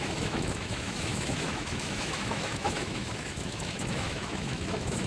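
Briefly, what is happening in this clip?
Steady running noise of a passenger train heard from on board, with wind blowing across the microphone.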